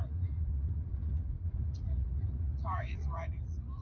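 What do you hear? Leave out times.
Steady low road-and-engine rumble inside a moving minivan's cabin, with bits of quiet talking over it.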